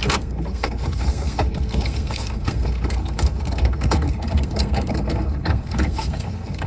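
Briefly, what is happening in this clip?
Trailer jockey wheel being wound down by its hand crank, a steady run of small mechanical clicks and rattles as the trailer's coupling head is lowered toward the car's tow ball, over a low steady rumble.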